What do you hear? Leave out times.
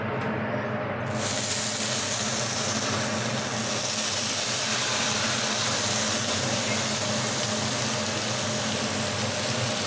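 Pak choi and tofu cooking in a hot pan over a steady hum of kitchen machinery, with a few light clicks of utensils.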